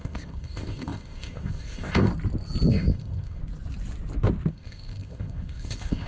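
Steady low rumble of a small fishing boat at sea, with a few dull knocks and clunks on board.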